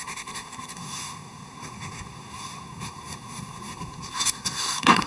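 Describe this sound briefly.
Pencil crayons clicking and knocking as they are picked up and set down on the sketchbook.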